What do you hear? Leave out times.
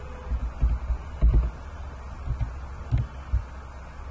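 Low thumps and a steady hum on the microphone.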